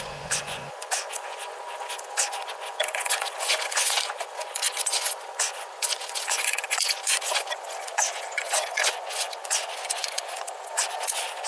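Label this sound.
metal parts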